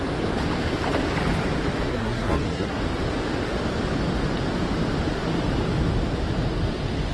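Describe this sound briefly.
Steady rush of water released through dam floodgates and churning around a small boat, mixed with wind buffeting the microphone.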